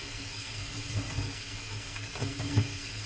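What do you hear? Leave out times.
Thin stream of tap water running into a stainless-steel kitchen sink, with scattered splashes and small knocks as a kitten paws at the stream.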